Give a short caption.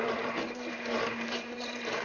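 Hand-held immersion blender running in a pot of milky sauce: a steady motor hum that swells and eases as the blade head is moved through the liquid, with occasional light knocks.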